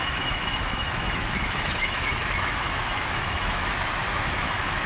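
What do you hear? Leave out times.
British Rail Class 20 diesel locomotive running as it moves slowly, its English Electric eight-cylinder engine giving a steady beat with a thin high whistle over it that rises gradually in pitch.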